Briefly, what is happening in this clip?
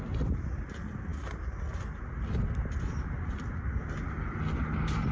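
Road traffic passing close by on a bridge: cars and pickup trucks driving past.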